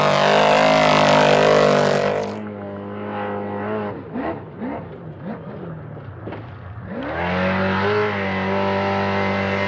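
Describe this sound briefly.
Off-road race engines of trophy trucks and Class 1 buggies running hard through dirt turns, revving up and easing off as each vehicle passes. The sound changes abruptly several times.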